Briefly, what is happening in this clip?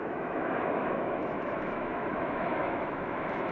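Boeing 747-400's four turbofan engines running loud through the landing roll after touchdown.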